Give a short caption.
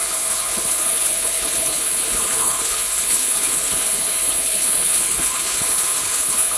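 A 5-axis CNC router's spindle running steadily with a high whine as its cutter mills a block, over a steady machine hum.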